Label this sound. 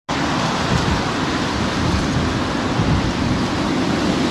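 ambient noise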